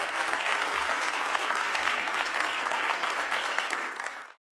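Audience applauding, a dense run of many hands clapping that cuts off suddenly near the end.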